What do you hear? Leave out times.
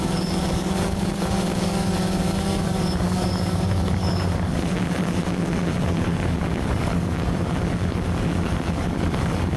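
DJI Phantom 2 quadcopter's electric motors and propellers humming steadily in flight, heard from its onboard camera.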